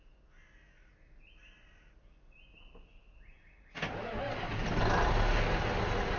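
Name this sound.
diesel engine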